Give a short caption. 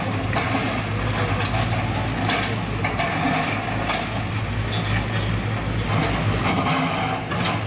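Diesel engines of backhoe loaders running steadily under load.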